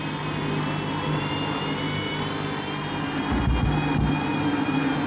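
Candy Grand'O Vita washing machine's drum motor whirring steadily as the drum turns with a wet load, a faint high whine creeping slowly up in pitch. A few low thuds sound about three and a half seconds in.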